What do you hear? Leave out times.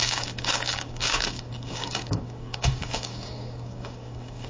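A hockey card pack wrapper being torn open and crinkled, with scattered clicks of cards being handled.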